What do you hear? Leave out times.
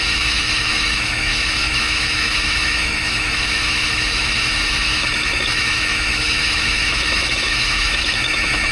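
Steady background hiss with a faint, even hum underneath; no distinct event stands out.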